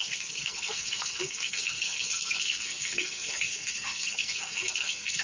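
Fish frying in hot oil in a pan: a steady sizzle with many small crackles and pops.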